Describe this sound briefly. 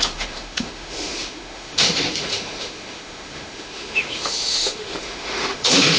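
Young chickens pecking and drinking at a plastic bottle waterer, in irregular scuffles and clicks.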